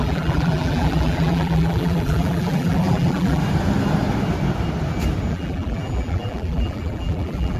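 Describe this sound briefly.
A Mercedes-Benz fire truck's diesel engine pulls away.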